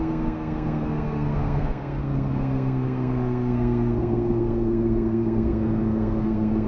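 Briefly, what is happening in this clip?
Honda CBR600RR's inline-four engine through a Hotbodies Stinger slip-on exhaust under riding.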